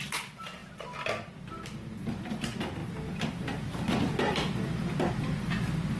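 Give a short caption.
Hard plastic toy-kitchen parts knocking and clicking as they are handled and fitted together, some rustling, over a steady low hum.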